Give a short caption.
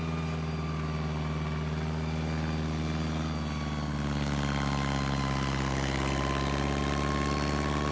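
John Deere 1010 crawler track loader's engine running steadily.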